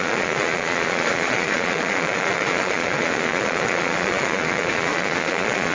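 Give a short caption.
Heavy rain pouring down onto a wet road and grass, a loud, even hiss that holds steady throughout.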